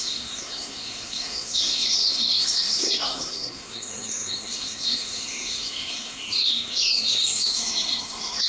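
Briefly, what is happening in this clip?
Small birds chirping and twittering in many quick, high calls, with a few short rushes of noise.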